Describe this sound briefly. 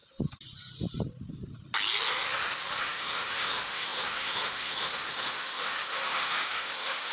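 Handheld angle grinder with an abrasive disc grinding the edge of a forged steel knife blade.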